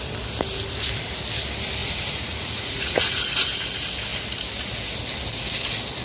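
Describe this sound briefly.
Water spraying from a garden hose's spray nozzle: a steady hiss.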